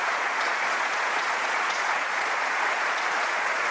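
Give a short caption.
Audience applauding steadily in a theatre after a sung duet.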